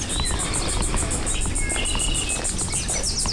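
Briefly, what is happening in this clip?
Insects trilling in a fast, even pulse, high-pitched and continuous, with a few short bird chirps and whistles over it.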